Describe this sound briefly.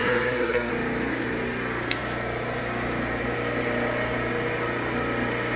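Thermaflite screw processor running, its Baldor 1½ hp three-phase motor and drive giving a steady hum with a fixed tone.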